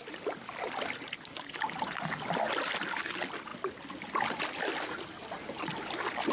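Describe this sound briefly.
Kayak paddle strokes through calm lake water: an uneven series of swishes, each with water trickling and dripping off the blade.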